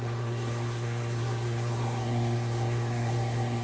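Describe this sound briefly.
Powered-up Mazak CNC lathe standing idle, giving a steady machine hum with several fixed tones and a hiss, unchanging throughout.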